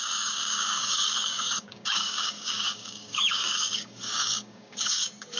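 Surgical suction tip drawing up air and saline irrigation from the mouth during a dental implant procedure. It makes a rushing hiss that stops and restarts several times, with a couple of short squeals.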